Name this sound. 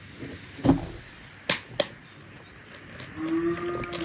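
egg cracking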